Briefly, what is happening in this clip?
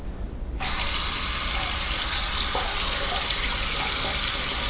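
Tap water running into a bathroom sink.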